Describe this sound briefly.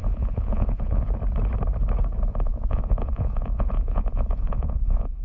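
Arctic Cat Wildcat Sport 700 side-by-side's engine running as it drives over a rocky creek bed, its note shifting now and then with the throttle. Wind buffets the microphone throughout.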